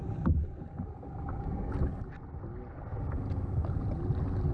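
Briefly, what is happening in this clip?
Distant voices of people calling and chattering at a crowded river take-out, over a low steady rumble.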